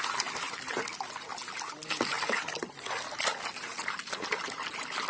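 Muddy, foamy water sloshing and splashing in a plastic basin as a plastic toy rifle is scrubbed through it by hand, with many small irregular splashes.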